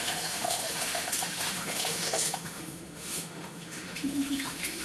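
Boiling water poured from an electric kettle into a cast iron wok and then into a cast iron frying pan, splashing steadily into the pans to soak off the cooking residue.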